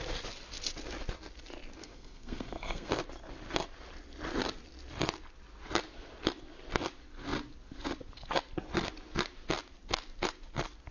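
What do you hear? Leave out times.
Shaved ice coated in passion fruit pulp being crunched and chewed: a dense, continuous run of sharp crunches.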